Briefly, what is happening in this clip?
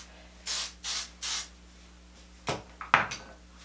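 Healium Fiber Flex styling spray sprayed onto hair in hissing bursts.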